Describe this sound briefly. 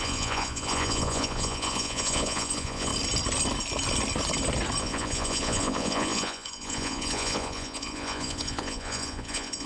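Mountain bike ridden down a dirt singletrack, heard from a camera on the bike: tyres rolling and crunching over dirt, with the bike rattling and knocking over bumps and a steady low rumble.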